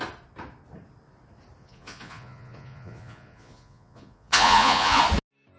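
Dodge Viper GTS's V10 being started: a few clicks and a low steady hum, then the engine fires loudly for about a second and cuts off abruptly.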